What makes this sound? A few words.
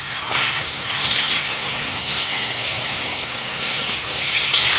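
garden hose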